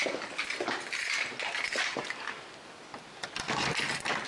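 Handling noise: scattered clicks, knocks and rustles of a covered camera being moved about, thinning out in the middle and busiest in the last second.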